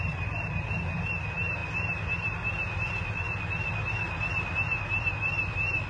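Motorcycle engines idling in a low, steady rumble, under a continuous high warbling tone typical of a shop burglar alarm going off.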